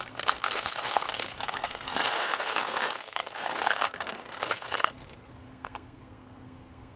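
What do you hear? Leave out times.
Empty .223 brass cartridge cases being dropped into a vibratory tumbler bowl onto its cleaning media, a dense jingling clatter of brass on brass. It comes in two pours.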